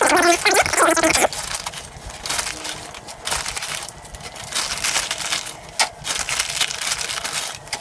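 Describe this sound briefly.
A plastic bag of potting soil crinkling and rustling as soil is scooped out of it by hand and tipped into clear plastic terrarium boxes.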